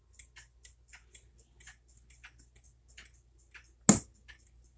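Howard Miller 620-134 wall clock's Hermle movement ticking at about two ticks a second as the pendulum swings, with one loud knock about four seconds in.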